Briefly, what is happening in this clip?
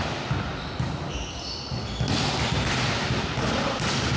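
Ball bouncing on a hard floor, repeated thuds throughout, with people's voices now and then.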